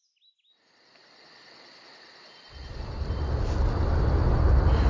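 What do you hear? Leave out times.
A run of faint, quick bird chirps, short high notes falling in pitch.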